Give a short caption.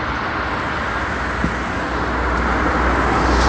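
A car passing on the road.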